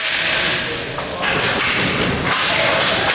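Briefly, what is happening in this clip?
Ball hockey play in an arena.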